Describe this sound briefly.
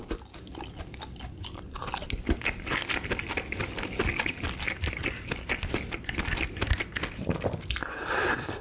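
Eating a red king crab: chewing of crab meat mixed with crunching and cracking of shell as it is picked and broken apart. After about two-thirds the dense chewing gives way to sparser sharp cracks.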